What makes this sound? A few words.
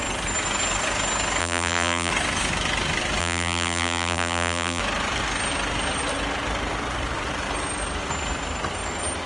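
fire engine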